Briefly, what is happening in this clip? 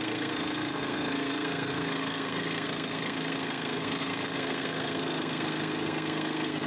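Pneumatic air hammer rattling against the ATV's rear axle housing in three bursts.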